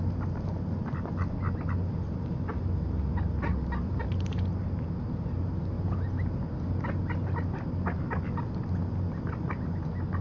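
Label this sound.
duck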